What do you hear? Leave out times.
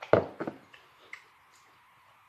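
Mouth sounds of chewing buttered lobster tail meat close to the microphone: irregular wet smacks and clicks.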